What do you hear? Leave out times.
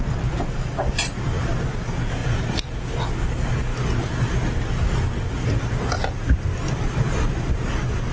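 Beignet dough frying in a large pot of hot oil over a gas range, under a steady low rumble. A few light metal clicks come at scattered moments.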